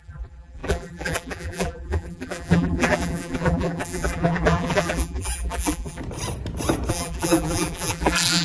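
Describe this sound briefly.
Hands handling the plastic chassis of a toy RC car, opening the battery-compartment cover and taking hold of the battery and its wire lead.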